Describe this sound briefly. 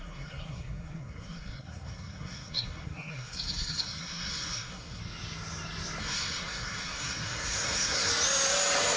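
Electric ducted fan of an E-flite F-16 Thunderbird 70 mm RC jet, whining as the model flies around the field.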